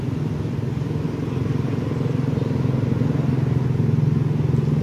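A steady low engine rumble, like a motor vehicle running nearby, getting a little louder after the middle.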